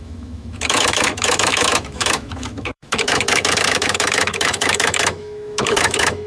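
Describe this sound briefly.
Electric typewriter being typed on.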